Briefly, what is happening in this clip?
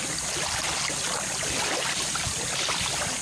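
Small waves lapping at the edge of a shallow sandy shore.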